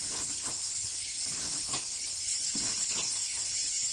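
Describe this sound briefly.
Kitchen knife chopping an onion on a wooden cutting board.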